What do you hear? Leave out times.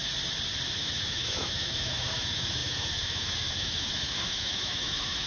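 Steady, high-pitched insect chorus buzzing without a break, with a couple of faint ticks.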